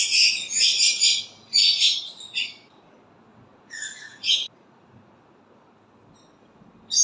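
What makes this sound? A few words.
bird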